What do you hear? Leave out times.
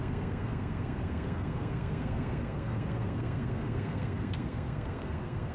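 Onan QG 4000 EVAP RV generator running loudly and steadily with a high whine.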